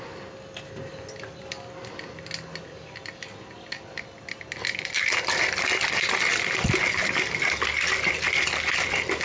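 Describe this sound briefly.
Ice cubes rattling hard inside a glass capped with a steel tumbler as the kulukki sarbath is shaken by hand.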